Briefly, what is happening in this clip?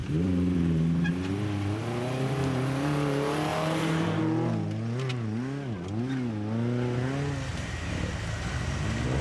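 4x4 SUV engine revving hard under load in mud, its pitch climbing and dropping again and again.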